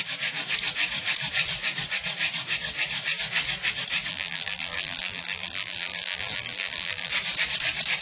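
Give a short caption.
Hand-drill friction fire: palms spinning a wooden spindle back and forth into a socket on a wooden hearth board, a steady, fast rubbing of hands on the spindle and wood on wood.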